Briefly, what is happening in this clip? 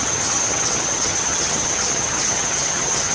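Insects singing in a steady high-pitched chorus with a quick, even pulse, unbroken throughout.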